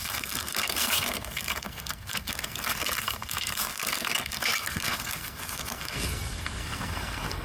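Clear plastic packaging of a tarp pole set crinkling and crackling as hands open it, a dense run of sharp crackles. About five and a half seconds in, it gives way to a low, steady rumble.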